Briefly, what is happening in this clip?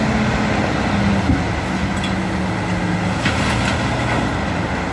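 Komatsu WA470 wheel loader's diesel engine running under load, its pitch rising and falling as it lifts its bucket to load a dump truck.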